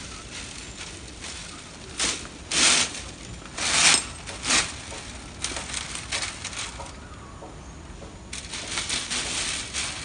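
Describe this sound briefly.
Bundle of dry coconut-leaf midribs (ekel sticks) rustling and clicking against one another while coir twine is wound and pulled tight around them by hand.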